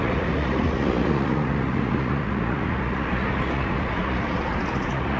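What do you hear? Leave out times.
Steady outdoor background rumble that swells and eases.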